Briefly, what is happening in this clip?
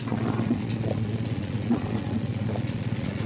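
A motor running with a steady hum, under scattered small pops and clicks as boiling sugarcane juice is ladled out of a wide open pan with a plastic mug.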